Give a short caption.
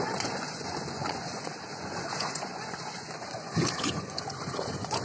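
Pair of bullocks dragging a wooden plank leveller through flooded paddy mud: water sloshing and splashing under their hooves and the board.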